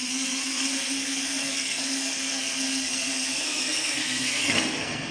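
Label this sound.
drill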